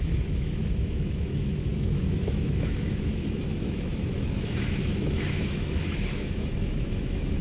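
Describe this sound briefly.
Car driving on a wet road, heard from inside the cabin: a steady low rumble of engine and tyres, with a few faint ticks.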